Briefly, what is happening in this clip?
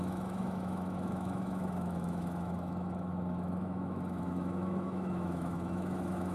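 Kubota L4508VN tractor's diesel engine running steadily under load as it tills a flooded rice paddy.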